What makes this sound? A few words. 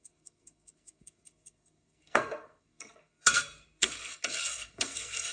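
pot stirring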